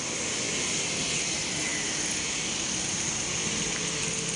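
Steady noise of road traffic passing close by on a highway.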